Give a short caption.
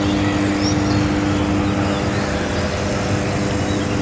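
Energized oil-filled power transformer humming steadily, a low hum of several steady tones.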